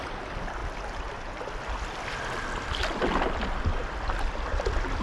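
Swift river current rushing and lapping around a canoe, with a few light splashes around the middle.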